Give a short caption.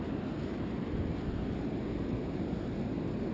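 Steady low rumble of wind buffeting the microphone, mixed with the wash of breaking surf.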